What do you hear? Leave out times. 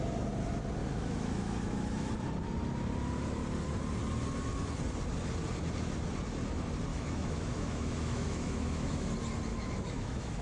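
Onboard sound of a go-kart being driven around a track: a loud steady rumble with the motor's pitch rising and falling as it speeds up and slows for corners.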